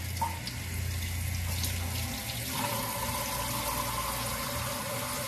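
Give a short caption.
Kitchen tap running into the sink as a cauliflower is washed.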